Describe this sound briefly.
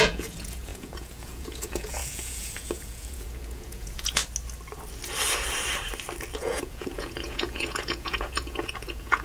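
Close-up mouth sounds of eating soft crème brûlée cookie ice cream: wet biting, chewing and lip smacking, with many sharp clicks and a few longer sucking swells.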